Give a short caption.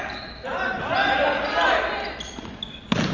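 Futsal game in a gymnasium: players and spectators calling out in voices too indistinct to make out words, with occasional sharp thuds of the ball being kicked and hitting the hardwood floor.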